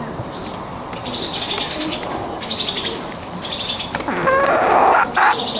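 Hen vocalizing: a few short, high, rapidly pulsed chirps, then about four seconds in a louder call rising in pitch that ends in a sharp, loud squawk.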